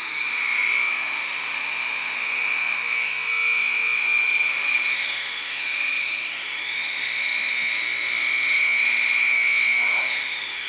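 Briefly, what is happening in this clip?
Dremel Moto-Tool rotary tool spinning up and running at a high whine, its rouge-loaded buffing wheel polishing a corroded brass fuse holder terminal.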